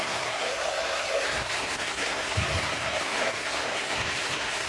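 Crowd applauding: dense, steady clapping from players and spectators in a handball hall.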